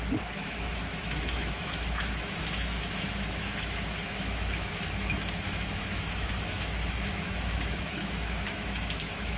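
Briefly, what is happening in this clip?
Cooking oil sizzling steadily in a small skillet as corn tortillas fry.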